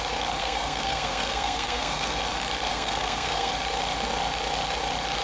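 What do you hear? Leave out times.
A small motor running steadily, a continuous hum with a fast, even low pulsing and a constant mid-pitched tone.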